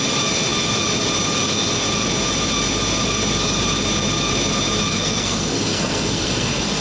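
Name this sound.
pen plotter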